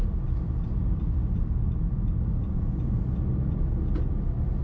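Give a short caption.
Car driving on the road, heard from inside the cabin.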